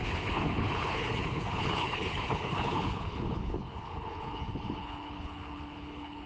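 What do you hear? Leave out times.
Passenger coaches of a diesel-hauled train rushing past at speed close by, their wheels and running gear making a loud steady rumble.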